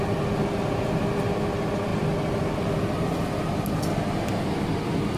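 Steady, fairly quiet hum with a faint constant whine over an even hiss, with two faint ticks a little after three and a half seconds in.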